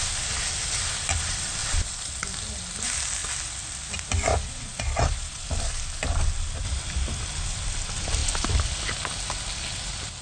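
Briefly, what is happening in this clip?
Chopped aromatics and chilli sizzling in hot oil in a steel wok, with a metal spatula scraping and clicking against the pan as it stirs.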